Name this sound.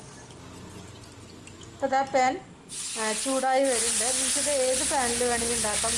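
frying batter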